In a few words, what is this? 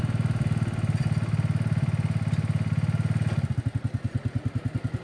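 tractor engine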